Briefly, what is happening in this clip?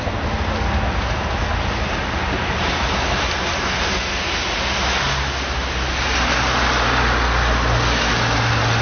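Road traffic: cars passing on a wet road, a steady rush of tyre noise.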